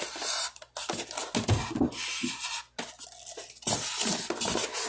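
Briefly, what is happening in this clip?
Plastic wrapping crinkling and polystyrene foam packaging rubbing as the foam tray of a drone box is handled and turned around, in irregular rustles and sharp clicks.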